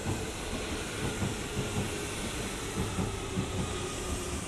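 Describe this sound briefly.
Hanshin Jet Car 'Jet Silver' electric train coming in: a motor whine that falls slowly in pitch, over rumble and the clack of wheels on the rails.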